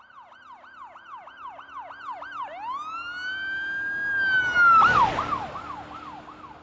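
An emergency vehicle's siren passing by: a fast yelp of quick repeated sweeps that switches to a long rising wail about three seconds in, then back to the yelp. It grows louder to a peak with a rush of vehicle noise about five seconds in, then fades away.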